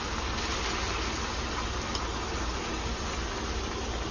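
Blended tomato sauce pouring into a hot pan of cooked ground beef and potatoes, sizzling and bubbling steadily as it hits the pan.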